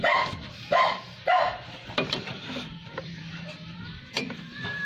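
A dog barking three times in quick succession, followed by a few sharp light clicks.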